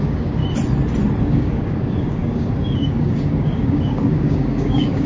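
Steady low outdoor rumble, with a few faint, short, high chirps scattered through it.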